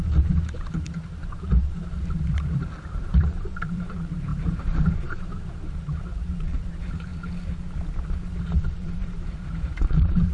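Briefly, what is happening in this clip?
Choppy lake water lapping and slapping close by, with wind rumbling on the microphone.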